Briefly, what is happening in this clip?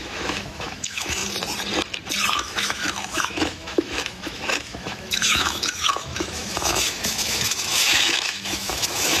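Freezer frost being bitten and chewed close to the microphone: many crisp crunches and crackles in quick succession as the packed, snow-like ice breaks up in the mouth.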